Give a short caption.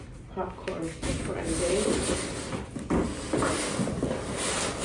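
A woman's voice in short stretches in a room, mixed with rustling and knocking as things are handled and put away.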